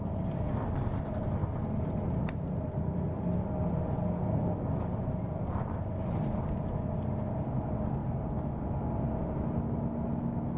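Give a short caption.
Hino PDG-KV234N2 city bus running, heard from on board: the diesel engine and drivetrain run steadily under constant cabin rattles and clicks.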